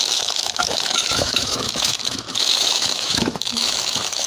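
A clear plastic bag and the individually wrapped candies inside it crinkling and rustling as a hand rummages through them, with scattered small clicks and rattles.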